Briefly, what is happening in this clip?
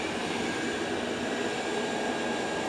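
Two robot vacuum-mops, a Dreame L20 Ultra and a Roborock S8 Pro Ultra, vacuuming and mopping on a tile floor: a steady whir of their suction fans and brushes, with a faint high whine.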